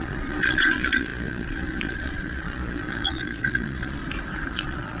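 Mountain bike rolling on a concrete road, with steady tyre and wind noise and a few sharp rattling clicks about a second in.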